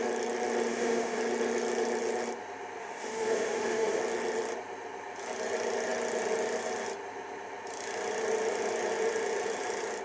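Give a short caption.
Wood lathe running while a skew chisel hogs material off a small face-grain wooden plug spinning on a glue block.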